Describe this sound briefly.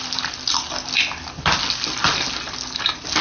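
Close-up wet chewing and slurping of spicy mixed cold noodles, with many short wet clicks and smacks.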